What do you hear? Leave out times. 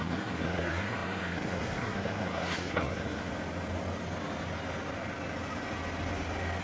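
A steady low rumbling drone, heaviest in the deep bass.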